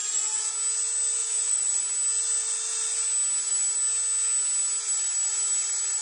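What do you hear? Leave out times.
A small high-speed rotary tool runs steadily with a high whine, grinding down the protruding wafers of a blank car lock cylinder so the original key will turn.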